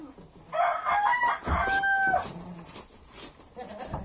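A rooster crowing once, starting about a second in and lasting around two seconds, ending on a held note.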